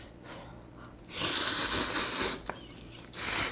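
A person slurping instant noodles: one long, airy slurp starting about one and a half seconds in, then a shorter slurp of broth from a small bowl near the end.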